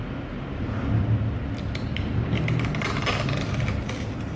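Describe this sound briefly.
Clear plastic protective film being peeled off the glossy lid of a Phomemo M220 thermal label printer.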